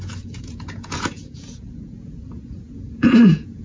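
Soft papery flicks of a tarot deck being shuffled in the hands during the first second and a half, then, about three seconds in, a short, loud throat clearing.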